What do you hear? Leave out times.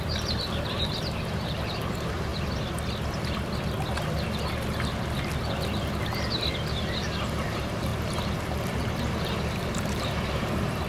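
Passing cargo ship: a steady low engine drone with the wash of water along the hull, slowly growing louder as the ship comes closer. Many short, high bird chirps sound over it.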